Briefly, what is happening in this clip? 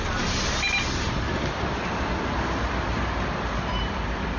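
Volvo B9TL double-decker bus's diesel engine running at a stop.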